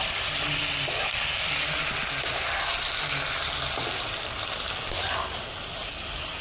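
Food sizzling in a hot pan, a steady hiss with a few sharp clicks scattered through it, easing off slightly in the last couple of seconds.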